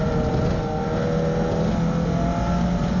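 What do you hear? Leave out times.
Rally car engine running hard at high, fairly steady revs, heard from inside the cabin at speed on a gravel road. Tyre and gravel noise goes on underneath.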